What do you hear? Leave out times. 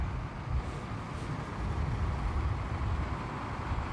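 Steady road traffic noise from slow-moving buses, trucks and cars, with a heavy low engine drone.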